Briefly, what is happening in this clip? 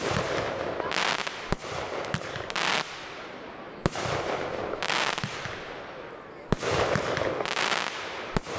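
Aerial fireworks shells bursting in quick succession.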